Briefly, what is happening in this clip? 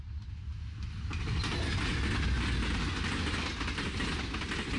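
Amtrak Southwest Chief passenger train passing at speed close by.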